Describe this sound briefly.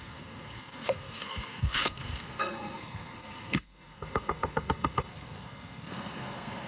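A knife chopping fresh herbs on a wooden cutting board.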